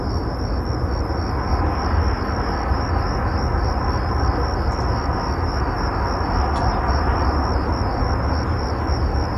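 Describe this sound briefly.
Crickets chirping at night: a steady, high, finely pulsing trill, over a low steady rumble.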